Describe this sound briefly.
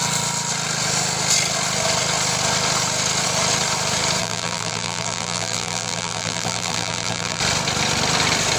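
Petrol-engine abrasive rail cutter running steadily as its cut-off disc grinds through a steel rail, a hiss of grinding over the small engine's sound.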